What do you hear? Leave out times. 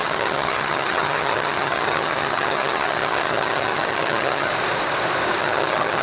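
Schoolhouse Falls, a waterfall pouring steadily over a rock ledge into a shallow pool, heard up close from beside the falling water.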